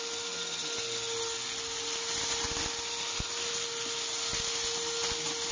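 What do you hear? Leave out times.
Bagless upright vacuum cleaner running over carpet with a steady motor whine, crunching up scattered debris with irregular crackle and a few sharp clicks as bits hit the nozzle and canister.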